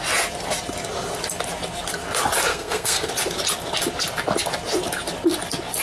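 Close-miked eating sounds: wet chewing and lip smacks with many small sharp clicks as two people eat wrapped pancake rolls, and a dull bump about two-thirds of the way through.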